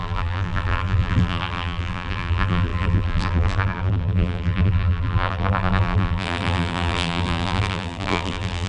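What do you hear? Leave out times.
Pickup truck driving slowly across rough pasture, its engine a steady low rumble, while the chain-link-fence drag harrow it tows rattles and clatters over the ground in scattered clicks and knocks.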